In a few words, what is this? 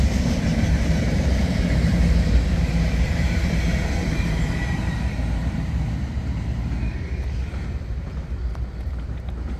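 train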